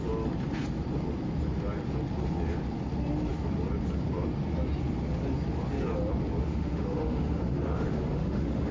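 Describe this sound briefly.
Steady low running noise of a small diesel railcar heard from inside while it travels along the line, with indistinct voices of people talking in the background.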